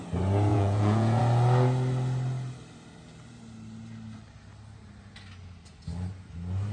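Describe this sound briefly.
Heavy box truck's diesel engine through a modified exhaust, pulling away and accelerating hard.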